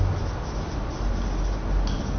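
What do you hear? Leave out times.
A marker writing on a whiteboard: faint, scattered strokes of the felt tip across the board.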